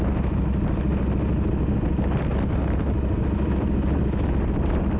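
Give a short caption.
Kawasaki VN1600 Mean Streak's V-twin engine running steadily under way, with wind rushing over the microphone.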